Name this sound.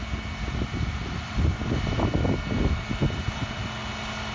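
diesel engine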